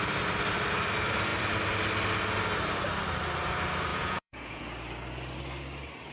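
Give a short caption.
Heavy diesel engine of earthmoving machinery working hard.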